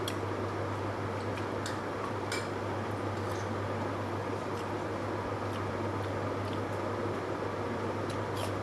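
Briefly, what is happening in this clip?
Scattered light clicks and taps of fingers and rice against a plate while eating by hand, over a steady low hum and hiss.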